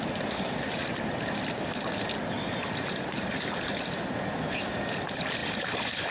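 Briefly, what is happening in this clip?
Golden retrievers splashing as they wade and run through shallow river water, a steady rushing splash.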